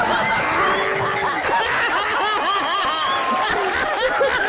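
Many people laughing hard together: a man's loud, repeated laughter over an audience laughing, with some clapping.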